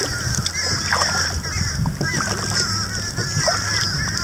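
Crows cawing over and over, many short harsh calls in quick succession, over a steady high-pitched hiss.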